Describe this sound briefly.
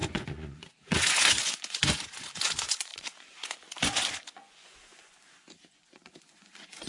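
Plastic food packaging crinkling and tearing in irregular bursts, with sharp clicks and knocks from handling a plastic storage box's lid and latches.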